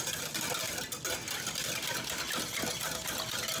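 Wire whisk stirring a salt brine in a glass bowl, its tines clicking rapidly and unevenly against the glass.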